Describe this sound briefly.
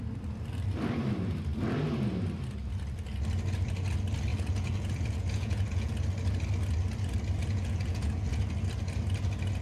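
Dragster engines idling loudly.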